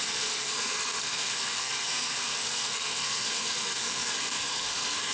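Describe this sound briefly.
Cuttronix CM-10S3 core drill (3.0 kW single-phase electric motor) running steadily under load as a 200 mm diamond core bit cuts down into concrete. A constant high whine with steady grinding, with no let-up or change in speed.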